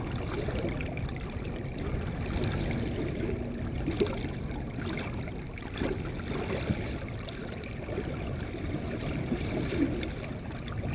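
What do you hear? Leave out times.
Muffled underwater rush and gurgle of water streaming past a camera held beneath a moving sailboat's hull, mostly low-pitched.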